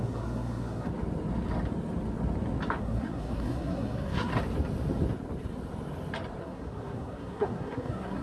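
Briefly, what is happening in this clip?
JCB backhoe loader's diesel engine running while the backhoe arm digs, its pitch rising and falling in spells as the hydraulics take load. Scattered knocks and clacks of the steel bucket striking and scraping rocks and rubble come through.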